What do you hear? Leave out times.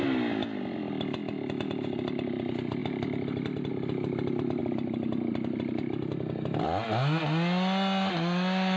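Husqvarna 288XP chainsaw, a large two-stroke saw, running hard while cutting rubberwood logs. It revs in short blips between cuts.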